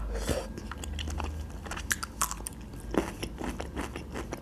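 A person biting into and chewing a soft boiled pelmeni dumpling in cream sauce: a run of short, irregular mouth clicks.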